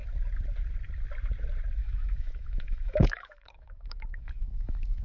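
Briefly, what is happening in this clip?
Muffled underwater swimming-pool sound heard through a camera's waterproof housing: a steady low rumble of moving water with gurgling.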